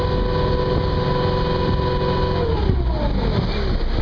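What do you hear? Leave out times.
Boat engine running at a steady speed.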